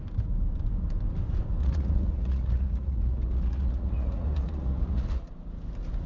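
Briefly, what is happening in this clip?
BMW 330xd's 3.0-litre straight-six diesel engine pulling the car along, heard from inside the cabin with tyre and road noise.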